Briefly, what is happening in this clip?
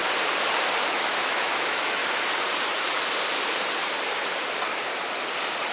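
Ocean surf washing on the beach, a steady, even hiss.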